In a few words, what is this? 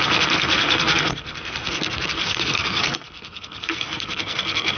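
RC plane motor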